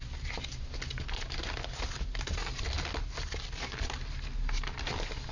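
Thin plastic crinkling and rustling as merchandise in plastic packaging is handled, with many small crackles and clicks.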